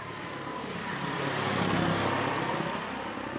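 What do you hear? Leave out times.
A motor vehicle drives past.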